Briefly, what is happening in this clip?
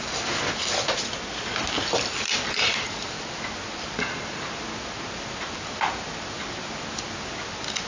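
Hands handling a paper sticker and pressing it onto a planner page: sparse light clicks and soft paper rustling.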